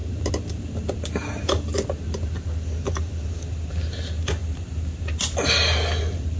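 Pliers gripping and levering a metal band clamp off a CV joint boot: scattered light metal clicks and scrapes, with three sharper clicks about a second and a half, four and five seconds in.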